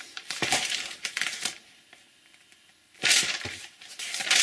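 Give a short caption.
Magazine pages being turned by hand: a series of short paper rustles and flaps.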